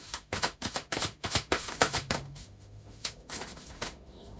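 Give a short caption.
A deck of large oracle cards shuffled by hand.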